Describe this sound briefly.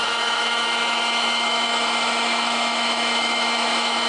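Popcorn vending machine running mid-cycle: a steady, unchanging motor and fan hum, with a strong low tone under a whine of many higher tones.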